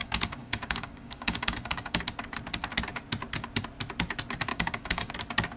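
Fast typing on a computer keyboard: quick, uneven keystroke clicks that stop abruptly near the end.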